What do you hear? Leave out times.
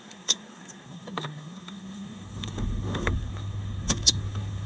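Plastic interior trim clips being snapped back into a car's centre console: a few scattered sharp clicks.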